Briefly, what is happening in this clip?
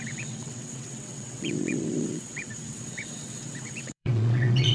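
Ducklings peeping faintly.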